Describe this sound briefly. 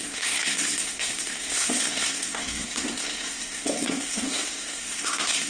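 Boiled potatoes and green peas sizzling in hot oil in a metal kadai, with a steel spatula scraping and knocking against the pan now and then.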